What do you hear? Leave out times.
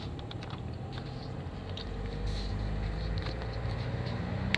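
Car running along a road as heard inside the cabin: steady engine and tyre noise.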